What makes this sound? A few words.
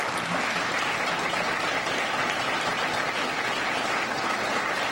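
applause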